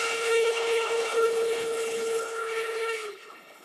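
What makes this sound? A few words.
steam train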